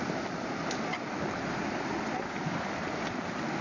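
Fast-flowing creek water rushing steadily, an even, unbroken wash of noise.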